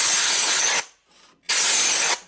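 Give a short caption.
Pressure washer jet spraying water onto a cylinder mower's reel and rollers to rinse off the lapping paste.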